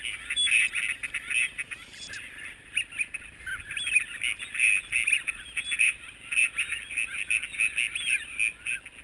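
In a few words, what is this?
birds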